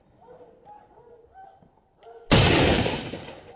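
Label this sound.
shotgun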